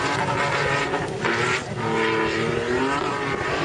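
Toyota Land Cruiser engine revving hard as the SUV slides sideways through dune sand, its pitch rising and falling, easing briefly a little before two seconds in and then climbing again.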